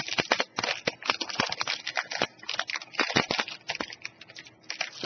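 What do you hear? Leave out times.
A plastic snack wrapper crinkling and rustling in irregular bursts as it is handled and opened.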